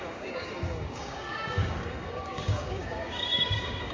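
A volleyball bounced on a hardwood gym floor, four dull thuds about a second apart, with voices echoing around the hall.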